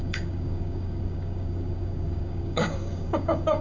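A steady low hum, with a sharp plastic click about a third of a second in as the drone's remote controller is handled. Near the end, a person laughs in short bursts.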